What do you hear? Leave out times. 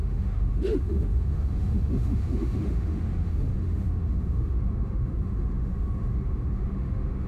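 Steady engine and road noise of a moving car, heard from inside the cabin.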